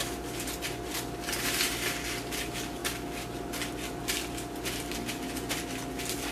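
Paper towel rustling and crinkling as it is folded over a plate of fried bacon, over a steady low electrical hum.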